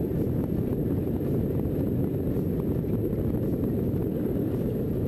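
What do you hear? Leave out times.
Motorcycle riding heard from a camera mounted on the bike: a loud, steady rumble of wind on the microphone mixed with the engine running, with no clear engine pitch standing out.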